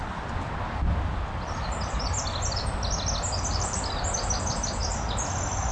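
A small songbird singing a long, rapid, high-pitched jumble of notes for about five seconds, over a steady hiss of rain in the woods. A single dull thump comes about half a second in.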